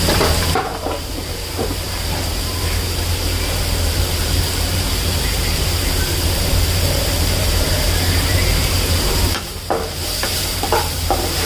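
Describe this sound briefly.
Chopped onions and green chillies sizzling in hot oil in a nonstick kadai, stirred and scraped with a wooden spatula that clicks and taps against the pan, over a steady low hum.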